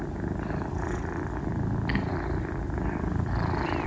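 A litter of nursing kittens purring together: a steady, low, unbroken purr.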